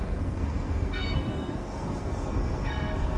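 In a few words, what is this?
signal tone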